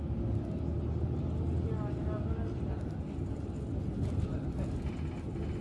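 Steady low rumble of a city bus's engine and tyres, heard from inside the moving bus, with faint voices in the background.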